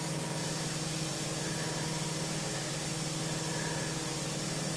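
CNC vertical milling machine running, its spindle turning a small end mill that cuts slots into a metal mold plate: a steady hum with an even hiss over it.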